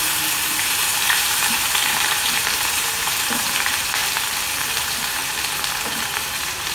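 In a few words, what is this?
frying food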